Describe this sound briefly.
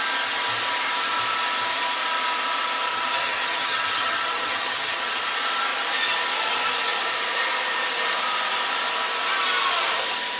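Bandsaw running and cutting through a thick hardwood guitar body blank.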